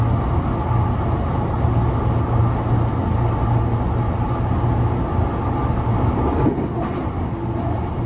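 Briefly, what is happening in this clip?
Sotetsu 20000 series electric train, with Hitachi hybrid SiC VVVF drive, running at speed, heard inside the passenger car: a steady low rumble of wheels on rail with scattered rail-joint clicks.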